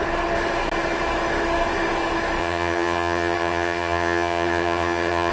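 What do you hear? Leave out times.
Electric stand mixer's motor whining steadily as its beaters whip a gelatin-based diet whipped topping that has been thinned with a little extra water.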